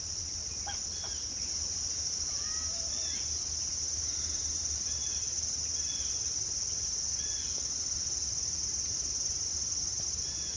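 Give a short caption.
A bird chirping in a tree: short, scattered high chirps, some in quick pairs, over a steady high hiss.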